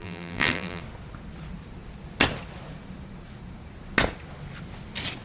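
Three sharp, single clicks about two seconds apart, then a faint short hiss near the end.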